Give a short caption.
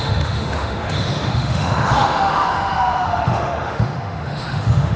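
Volleyball play in a large gym hall: the ball is struck and hits the floor again and again, with players' shouts and calls and crowd voices from several courts.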